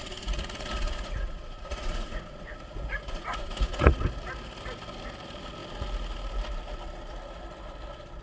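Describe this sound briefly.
Mini bike's small engine running as the bike is ridden, its level varying, with a few sharp knocks.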